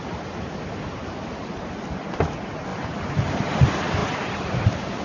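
Surf breaking and washing up the beach, with wind buffeting the microphone; the rush grows louder about halfway through. A few short low thumps sound over it, the loudest near the end.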